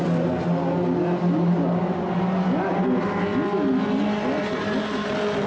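A pack of Pro 4 race trucks' engines running at race speed, several engines at once, their pitch rising and falling over and over as the trucks pass and lift and accelerate through the turns.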